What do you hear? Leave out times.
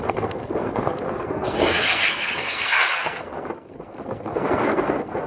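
Wind buffeting the microphone.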